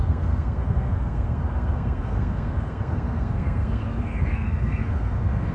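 Steady low outdoor background rumble, with short bird chirps in the second half.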